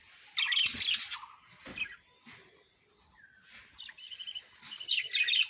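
Budgerigars chattering and squawking: a loud burst of harsh, rapid chirps about a second in and another near the end, with a few short chirps between.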